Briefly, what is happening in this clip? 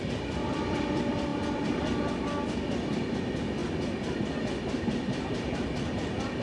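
Double-decker express coaches running at speed, heard from an open coach door: a steady rush of wheels on rails and wind.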